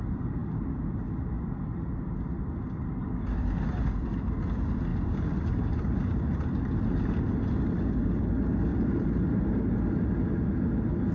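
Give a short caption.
Cabin noise of a Boeing 737 MAX 8 moving on the ground after landing.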